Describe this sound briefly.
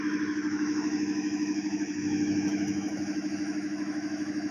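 A boat's engine running steadily: an even drone with a fast, regular pulse.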